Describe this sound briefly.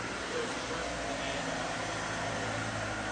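Dyson Ball Multi-Floor 2 upright vacuum running steadily on carpet, going over wood chips left behind after an earlier cleaning pass.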